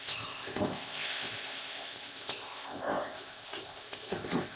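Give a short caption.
Thick tomato and poppy-seed fish gravy sizzling steadily in a kadai, the water just added bubbling in the hot pan. A spatula scrapes and knocks against the pan now and then as it is stirred.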